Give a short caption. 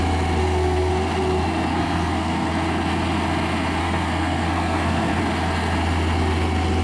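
John Deere 320 skid steer loader's 66 hp turbo diesel engine running steadily, with a constant low hum and a steady whine over it.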